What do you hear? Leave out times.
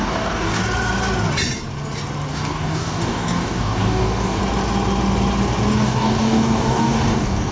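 Freightliner roll-off truck's diesel engine running at raised, varying revs to drive the hydraulic hoist as the container is lowered onto the truck bed.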